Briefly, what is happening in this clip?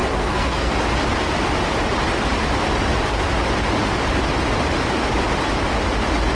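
Steady rushing of flowing stream water, with a low rumble that swells at times.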